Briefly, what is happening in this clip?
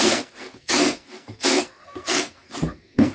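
Corn grits being winnowed in a flat woven bamboo tray.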